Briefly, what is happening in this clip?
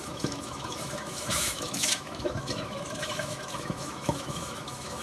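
Water running from a bidet's tap as a steady splashing stream.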